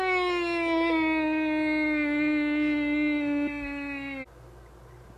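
A child's voice holding one long howl-like call for a toy dinosaur, falling slowly in pitch and cutting off about four seconds in.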